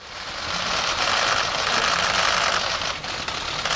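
Many camera shutters clicking rapidly and overlapping from a pack of press photographers, a dense continuous clatter that fades in over the first second.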